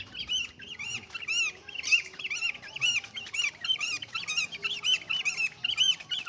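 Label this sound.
cormorant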